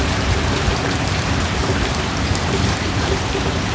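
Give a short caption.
Steady rain falling on wet lawn, puddles and pavement: an even hiss with scattered drop ticks.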